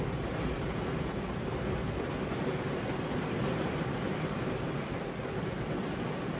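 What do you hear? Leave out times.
Steady rain falling, an even hiss with no single drops or thunder standing out.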